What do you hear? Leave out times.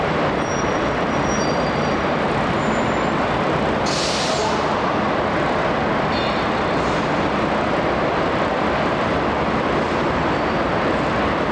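Steady, loud running noise of a moving vehicle.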